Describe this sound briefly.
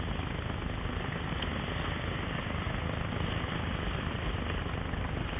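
Steady rushing of sea surge and whitewater washing over coastal rocks, with a heavy low rumble underneath.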